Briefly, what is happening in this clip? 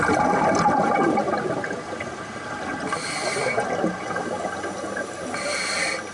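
Scuba diver breathing through a regulator underwater.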